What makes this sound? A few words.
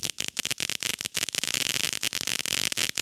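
firework fountain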